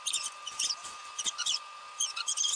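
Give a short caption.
Small hex screwdriver driving screws into a carbon-fibre multirotor frame: many quick high clicks and little squeaks.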